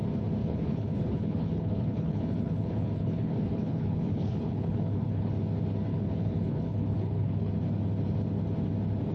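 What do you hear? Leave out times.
Cabin noise of a De Havilland Dash 8 Q400 turboprop airliner on approach with its landing gear down: a loud, steady propeller and engine drone with a deep hum and several steady higher tones over a hiss.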